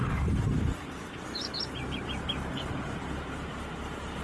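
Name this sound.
aircraft engine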